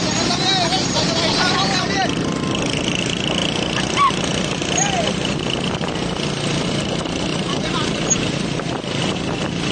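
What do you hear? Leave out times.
Motorcycle engines running steadily with wind buffeting the microphone, while riders and onlookers shout and whoop throughout.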